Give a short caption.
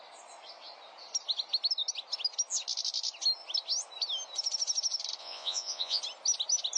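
European goldfinch twittering.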